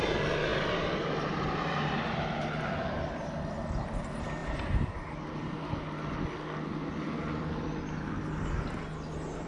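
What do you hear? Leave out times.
A passing engine drones steadily with a low hum and a slowly shifting whoosh.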